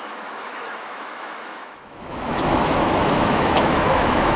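Outdoor town ambience, with steady traffic and wind noise. It is faint at first and grows much louder and fuller in the low end about two seconds in.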